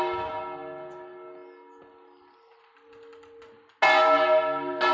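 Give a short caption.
Church bells being swung full circle in a Spanish volteo, each stroke of the clapper ringing on and slowly fading.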